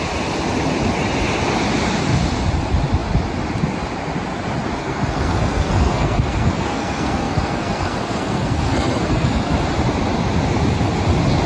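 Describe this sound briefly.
Ocean surf breaking on a beach, a continuous rushing wash that swells and eases, with wind buffeting the microphone.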